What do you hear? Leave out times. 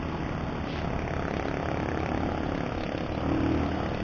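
Keeway CR152 motorcycle running slowly in traffic: a steady engine drone mixed with road and traffic noise.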